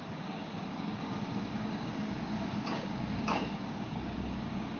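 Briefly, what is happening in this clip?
Shimabara Railway diesel railcar arriving slowly at a station.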